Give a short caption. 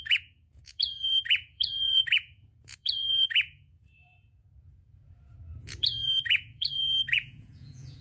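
Caged prenjak, a rufous-headed tailorbird, singing its loud repetitive call: sharp notes that drop in pitch, given in quick pairs and threes, with short pauses between bursts.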